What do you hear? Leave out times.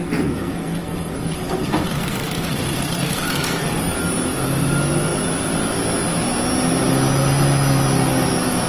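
Becker oil-lubricated rotary vane vacuum pump on a variable-frequency drive starting up: its motor hum rises in pitch.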